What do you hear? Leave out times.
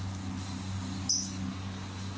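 Caged lovebirds calling.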